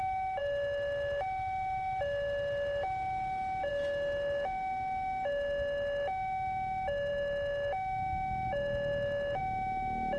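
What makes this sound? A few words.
crossing siren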